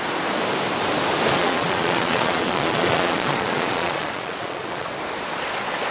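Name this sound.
rushing noise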